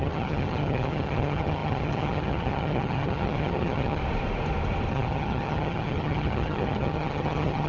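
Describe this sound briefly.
Bicycle ridden at speed: a steady rush of wind and road noise, with a constant thin whine running through it.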